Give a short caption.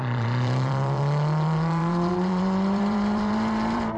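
Volkswagen Mk6 GTI's turbocharged 2.0-litre four-cylinder, heard right at the tailpipe through a 3-inch CTS downpipe and a 2.5-inch Rev9 cat-back with only the resonators. The car accelerates.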